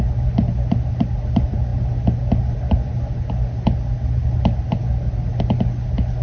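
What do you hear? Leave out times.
Apple Pencil tip tapping and clicking on the iPad Pro's glass screen as short sketch strokes are drawn.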